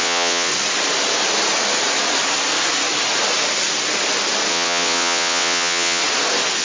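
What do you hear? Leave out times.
A steady, loud hiss of water spraying onto a carpet during cleaning.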